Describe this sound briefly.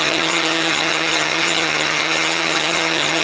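Multiplex Easystar RC plane's electric motor and propeller running steadily, heard from on board over a steady rush of noise.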